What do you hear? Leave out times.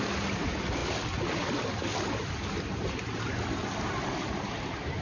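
Water rushing and churning along a river-raft ride's channel as the raft floats through: a steady, unbroken rush of noise.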